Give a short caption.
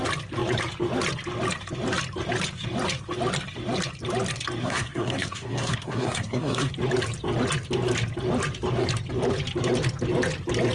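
Brastemp Clean BWC11 top-loading washing machine agitating during a rinse: water and clothes sloshing in a fast, rhythmic back-and-forth, as vigorous as turbo mode although turbo is off.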